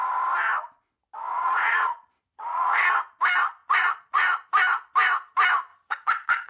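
Diaphragm turkey mouth call with a latex reed, blown straight through: three long steady notes, then, as the jaw drops and opens and closes, they break into a string of hen-turkey-like yelps, about two a second. Near the end the notes quicken into short sharp notes, about four a second.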